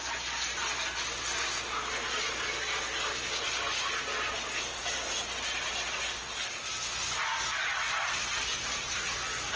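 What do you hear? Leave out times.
Water jetting from a hand-held hose spray wand onto a scooter's engine and bodywork, rinsing off cleaner. It makes a steady hiss of spray that swells louder and splashier in several stretches as the jet hits the engine and panels.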